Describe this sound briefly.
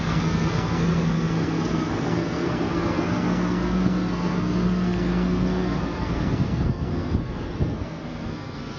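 JCB telehandler's diesel engine running and revving up and down as it moves round bales.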